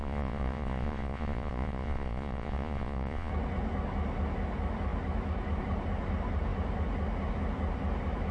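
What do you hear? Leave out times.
Three diesel locomotives idling together, a steady low engine drone.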